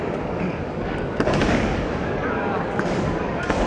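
Sports-hall din at a kendo match: voices and shouts over a steady background, cut by a few sharp cracks about one and a half seconds in, at about three seconds and near the end, typical of bamboo shinai strikes on armour.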